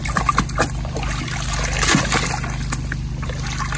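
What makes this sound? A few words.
water splashing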